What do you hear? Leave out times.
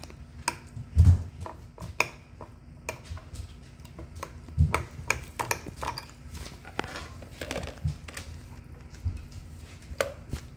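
A metal fork jabbing raw chicken breasts on a ceramic plate, its tines clicking against the plate in quick, irregular taps.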